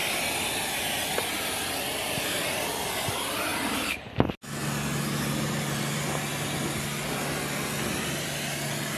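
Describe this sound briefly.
Aerosol silicone spray hissing from a can's straw nozzle onto rubber van door seals to lubricate them. It comes in long sprays broken by a few short pauses.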